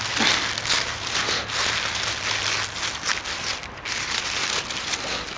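Crinkling and rustling as lace trims are handled and the next one is picked out, a dense run of small irregular crackles.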